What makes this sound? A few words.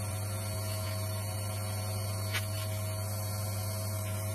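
power tool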